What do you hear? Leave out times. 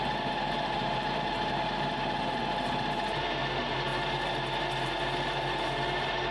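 Paulimot PM4000 metal lathe running, its motor and drive giving a steady whine.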